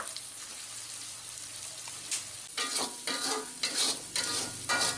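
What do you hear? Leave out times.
Ground paste of shallots, garlic, red chili and candlenut sizzling in oil in a wok as it fries toward browned and fragrant.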